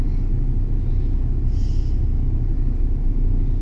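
A steady low rumble, with faint wet squishes as a hand rubs mustard paste and dry spices into raw chicken pieces.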